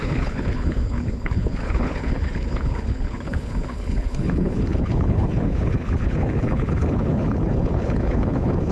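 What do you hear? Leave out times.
Wind buffeting the microphone of a camera riding along on a mountain bike, mixed with tyre noise on the dirt trail and small rattles from the bike.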